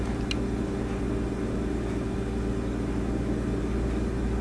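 Steady low electrical hum with a faint hiss: room tone. One faint click about half a second in.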